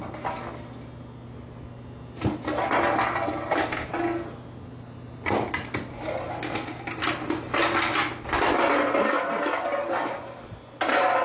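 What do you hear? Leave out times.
Empty aluminium beer can rolling and clattering across a wooden floor as a puppy pushes and bats at it, in several bursts with short pauses between.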